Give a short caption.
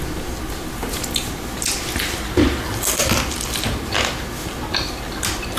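People eating: faint biting and chewing with scattered small crunches and clicks.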